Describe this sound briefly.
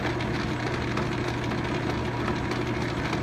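Logan 10-inch metal lathe running steadily at reduced speed, its motor and gear drive humming evenly while the spindle turns an aluminum workpiece for an internal thread-cutting pass with a boring bar. One brief click sounds late on.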